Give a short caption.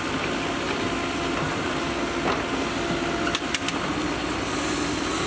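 Mahindra Earthmaster backhoe loader's diesel engine running steadily as the backhoe digs and swings soil.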